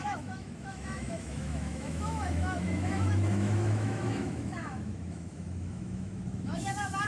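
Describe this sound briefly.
Road traffic: a steady low engine hum.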